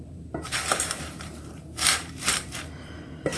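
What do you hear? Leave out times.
Metal spoon stirring popcorn in a stainless steel pan, scraping and clinking against the pan in irregular bursts with short pauses, as toffee sauce is mixed through the popcorn to coat it.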